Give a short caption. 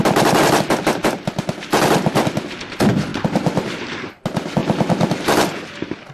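M16-type rifle firing fully automatic: several long bursts of rapid shots in quick succession.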